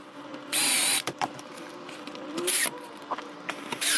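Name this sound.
drill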